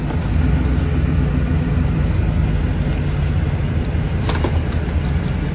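A car engine idling steadily with a low rumble, kept running for the air conditioning. There are a couple of faint brief knocks near the end.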